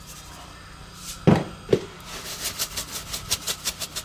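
A sharp knock about one and a half seconds in, with a lighter one just after, then a pepper shaker shaken over a frying pan of pork chops in a quick steady rhythm of about five shakes a second.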